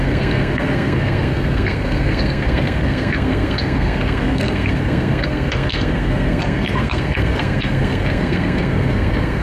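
A person chewing a siu mai dumpling with the mouth, with a run of sharp smacks about five to seven seconds in, over a steady low background hum.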